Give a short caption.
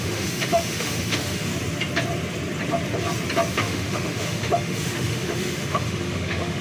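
Food sizzling in a frying pan as it is stir-fried with a wooden spatula, with irregular knocks and scrapes of the spatula against the pan.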